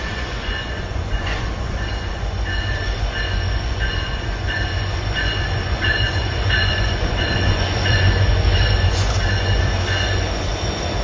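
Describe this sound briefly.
Norfolk Southern SD70ACC diesel locomotive working hard on the climb out of the tunnel, a deep steady rumble that grows louder as it approaches.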